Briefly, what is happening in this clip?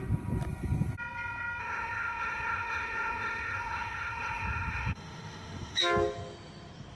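Train horns in quick succession. An electric passenger train sounds two short multi-note toots while departing.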